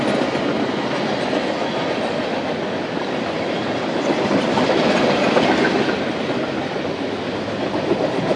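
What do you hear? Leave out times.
Freight train of boxcars and refrigerator cars rolling past close by, with steel wheels clicking over the rail joints.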